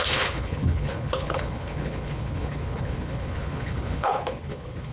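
A few sharp clicks and knocks of a stirrer against a plastic cup as a drink is stirred, over a low steady hum. The loudest click comes just past three and a half seconds in, and two more follow near the end.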